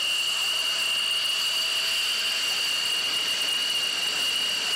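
Jet engine of a taxiing F-16 fighter, a steady loud high-pitched whistling whine with fainter higher overtones above it.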